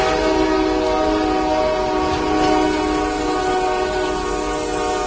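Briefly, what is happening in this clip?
Freight locomotive's air horn blowing one long, steady chord as the train hits a flatbed tractor-trailer on a grade crossing.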